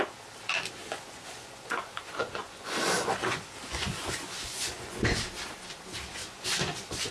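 Craft supplies being handled on a wooden desk: a string of light knocks and clicks with some rustling, the sharpest knock about four and a half seconds in.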